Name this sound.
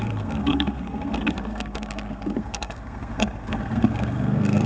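ATV engine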